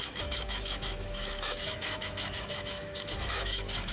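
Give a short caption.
A small piece of emery sheet rubbed by hand around the inside of a motorbike's rear brake drum, a fast, even run of short scratchy strokes. This scours off the packed brake-shoe dust that makes the drum brake noisy.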